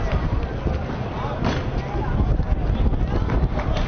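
Outdoor street basketball game from courtside: indistinct voices of players and spectators over a low rumble of wind on the microphone, with a few sharp knocks, the clearest about one and a half seconds in.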